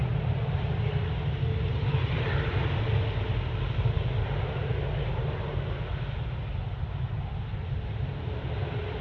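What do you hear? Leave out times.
Airbus A380-841's Rolls-Royce Trent 900 engines at taxi power as the jet taxis, a steady whine over a low rumble.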